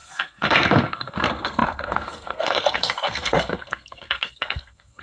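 Wet giant African snail (Achatina marginata) shells clacking and scraping against each other and a plastic bowl as they are handled, a run of irregular knocks and clicks with a louder rattling scrape near the end.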